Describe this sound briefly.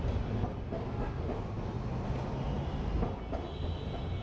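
Electric street tram of the Calcutta Tramways Company running along its street track, heard from aboard: a steady rumble and hum of the wheels and motors, with short clicks as the wheels pass over the rail joints. A faint high squeal of the wheels comes in late.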